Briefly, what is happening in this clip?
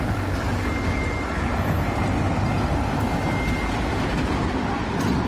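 City street traffic at a crossing: engines of passing cars and a small truck.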